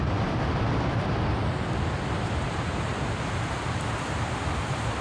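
Steady rushing of river rapids over rocks, an even noise without breaks.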